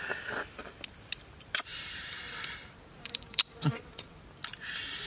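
Insects buzzing in on-off stretches, with a few sharp snaps as the shell of a cooked crab is cracked and pulled apart by hand.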